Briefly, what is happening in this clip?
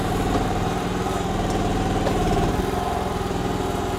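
Briggs gas engine of a KYMRON XH14 mini excavator running steadily while it digs.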